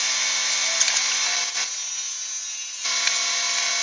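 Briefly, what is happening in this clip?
Wood lathe running with a gouge cutting the spinning monkey pod bowl blank: a steady motor hum under a rough scraping hiss from the tool that swells and fades over several passes, with a few sharp clicks.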